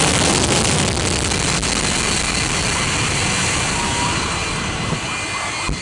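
Jet engine of a jet-powered pickup truck running at high power, a loud steady roar that slowly eases, with a couple of sharp pops near the end.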